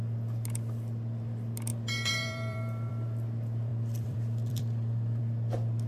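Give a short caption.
Steady low hum of a room air conditioner throughout, with scattered faint chewing and eating clicks.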